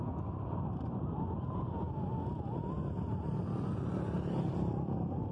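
Steady rushing of wind on a handheld phone's microphone and road noise while riding a bicycle, with a thin whine wavering up and down in pitch throughout.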